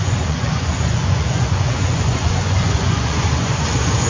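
Steady outdoor background noise: an even hiss with a low rumble underneath, with no distinct event standing out.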